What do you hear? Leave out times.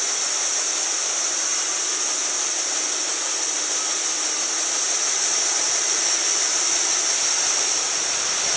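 Homemade band sawmill running, its 3.8 kW electric motor driving the blade wheels through a V-belt, with a steady whirring hiss.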